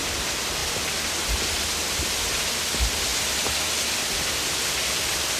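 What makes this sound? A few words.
running water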